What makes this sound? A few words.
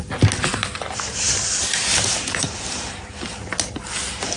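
electronics board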